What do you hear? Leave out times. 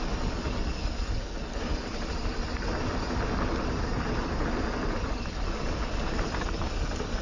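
Mountain bike descending a trail, heard from a camera on the rider: a steady rush of wind on the microphone over the rumble and rattle of tyres on the trail surface.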